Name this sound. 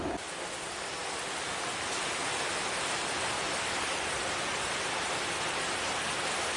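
rain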